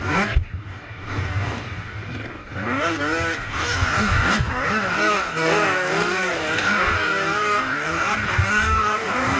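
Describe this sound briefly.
Motocross bike engine heard close up from a camera mounted on the bike, its pitch rising and falling continually as the rider works the throttle.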